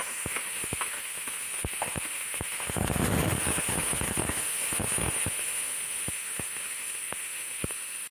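Sliced onions frying in hot oil in a kadai: steady sizzling with frequent crackling pops, louder for a second or so about two and a half seconds in as they are stirred with a metal spatula. The sound cuts off abruptly just before the end.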